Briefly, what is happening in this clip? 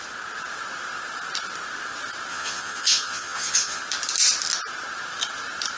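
Self-adhesive clear rubber bumper pads being peeled off their plastic backing sheet and pressed onto a painted wooden base: scattered small crackles and ticks at irregular intervals.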